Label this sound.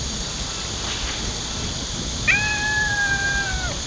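cat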